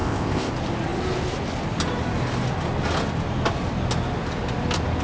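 Steady low motor hum, with a few sharp clicks about two, three and a half and five seconds in as bananas are cut from the bunch and peeled with a knife.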